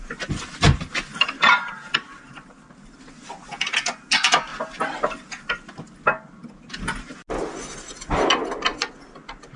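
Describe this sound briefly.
Steel being handled at a hydraulic shop press fitted with a press-brake die while a flat steel strip is set and bent to 90 degrees: scattered metal clicks, knocks and a few short scrapes.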